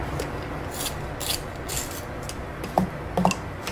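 A coloured pencil being sharpened in a pencil sharpener: a string of short scraping strokes at irregular spacing as the lead is brought to a sharp point.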